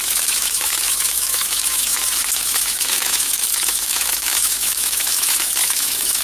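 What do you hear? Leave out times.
Water splashing down a cup-style metal rain chain, spilling from each cup into the one below: a steady splashing hiss with many small drips.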